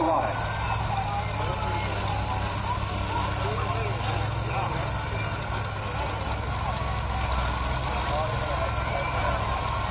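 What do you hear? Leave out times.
Several combine harvester engines running together in a steady low drone under load, with indistinct voices over them at times.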